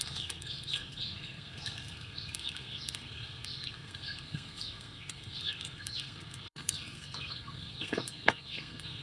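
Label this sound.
birds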